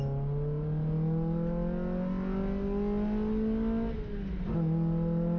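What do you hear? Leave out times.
NB Mazda Miata four-cylinder engine through an M2 Motorsport exhaust, accelerating with rising pitch.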